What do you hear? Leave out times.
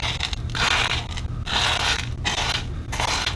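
Fingers raking and stirring dry gravelly paydirt in a plastic gold pan.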